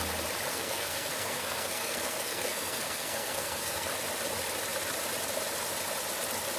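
Mountain stream cascading over rocks in a small waterfall: a steady rush of splashing water.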